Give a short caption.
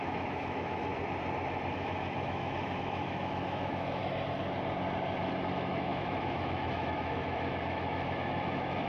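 Tractor-driven wheat thresher running steadily under load as wheat sheaves are fed in, its drum and the Massey Ferguson tractor's engine making one continuous, dense mechanical drone.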